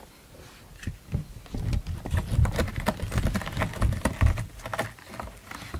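A cat's paws and claws scuffing and scratching on a corrugated cardboard scratcher close to the microphone: irregular scratchy rustles with soft thumps, busiest from about two seconds in to past the middle.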